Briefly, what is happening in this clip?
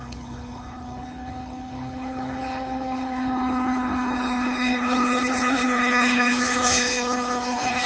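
Radio-controlled monohull race boat running at full speed, its motor giving a steady, high-pitched hum.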